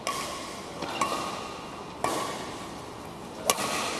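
Badminton rackets striking a shuttlecock back and forth in a rally: four sharp hits about a second apart, each echoing in a large hall.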